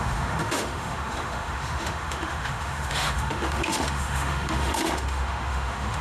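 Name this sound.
heater parts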